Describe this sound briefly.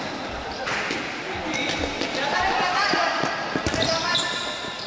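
Indoor futsal play: a futsal ball being kicked and knocking on the court, several sharp knocks.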